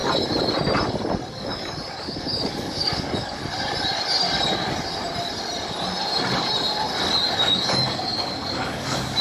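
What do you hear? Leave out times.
Crawler bulldozer working: diesel engine running under load while its steel tracks give a steady high squeal and clank in irregular surges.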